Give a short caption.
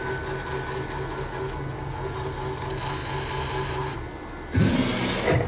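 AnaJet mPower direct-to-garment inkjet printer printing a T-shirt.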